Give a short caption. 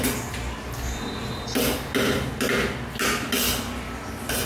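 Fork clicking and scraping against a plate during a meal: a run of irregular sharp clicks.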